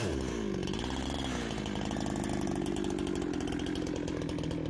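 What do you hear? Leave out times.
Farmertec Holzfforma G372XP two-stroke chainsaw idling.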